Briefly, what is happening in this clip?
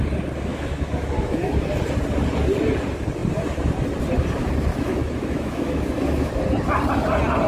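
Wind buffeting the microphone over outdoor harbour ambience, with people talking in the background.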